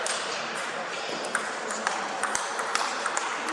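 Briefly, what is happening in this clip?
Celluloid table tennis balls being struck by bats and bouncing on the tables in quick, irregular clicks during rallies, with the hall's steady background noise behind them.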